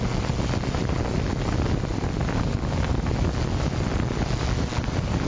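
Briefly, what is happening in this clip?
Model hexacopter's six electric motors and propellers running in flight, a steady whirring drone heard from the camera mounted on the craft.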